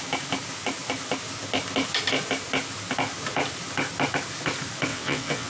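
Second-generation Apple Pencil's plastic tip tapping and ticking faintly on the iPad's glass screen during handwriting: light, irregular clicks, a few a second, busiest from about one and a half seconds in.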